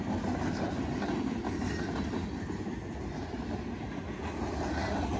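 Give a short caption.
Freight cars of a manifest train rolling past at close range: a steady rumble of steel wheels on rail with a clickety-clack and scattered sharp clicks as the trucks cross rail joints.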